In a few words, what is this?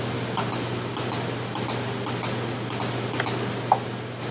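computer mouse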